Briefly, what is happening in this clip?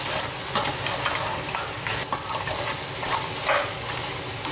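Crab pieces in their shells being stirred with a wooden spatula in a hot pan of oil, onion and spices: irregular knocking and scraping of shells and spatula against the pan over a steady sizzle.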